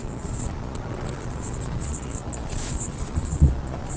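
Insects chirping in short, high-pitched bursts that repeat irregularly, over a steady low rumble, with a single thump about three and a half seconds in.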